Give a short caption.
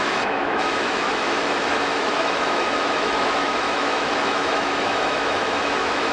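Tea factory machinery running: motor-driven CTC rollers crushing green tea leaf and the belt conveyors carrying it, a loud, steady din with a few constant hums.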